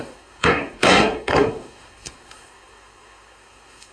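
Mallet striking a pricking iron three times in quick succession, punching stitching holes all the way through the leather, each blow a sharp knock with a short ring; two faint taps follow, then the work goes quiet.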